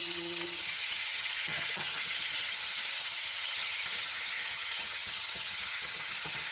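Marinated beef slices sizzling as they fry in a pan, a steady hiss. A wooden spatula turning the meat knocks against the pan a couple of times about two seconds in.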